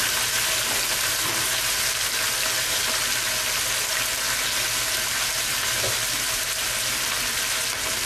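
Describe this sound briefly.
New York strip steak searing in butter and oil in a nonstick frying pan: a steady high sizzle of frying, with a few small pops.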